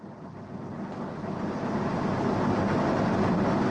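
A steady rushing background noise in the room that swells gradually louder.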